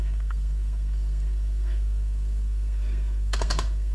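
Computer keyboard keystrokes during data entry: a few faint taps about half a second in, then a quick run of sharp key clicks near the end, over a steady low electrical hum.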